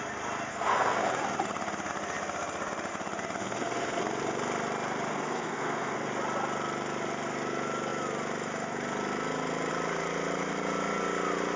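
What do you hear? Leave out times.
Small garden tractor engine running steadily under load as it tows a car up a slope.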